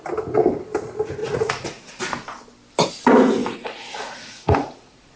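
Handling noises from work on the engine: faint rustling and small clicks, a louder clatter about two and a half seconds in, and a single sharp knock near the end.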